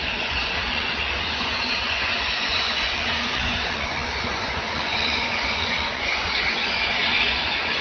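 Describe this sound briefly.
N700 series Shinkansen train arriving at a station and rolling past the platform, a steady running noise of the train on the rails.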